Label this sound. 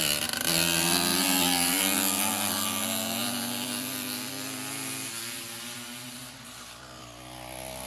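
motorized bicycle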